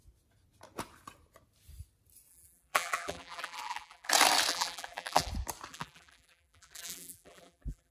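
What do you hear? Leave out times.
Small plastic containers and bottles of slime add-ins being handled and opened: scattered clicks, taps and rustles.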